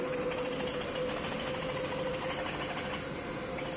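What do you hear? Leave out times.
Steady high-pitched chirring of crickets, with faint voices in the background.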